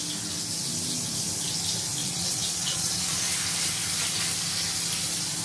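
Prawn vadas shallow-frying in hot rice bran oil: a steady sizzle, with a low steady hum underneath.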